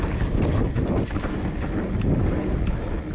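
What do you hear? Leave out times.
Mountain bike riding fast down a dirt trail: wind buffeting the camera microphone over the rolling noise of the tyres on dirt and leaves.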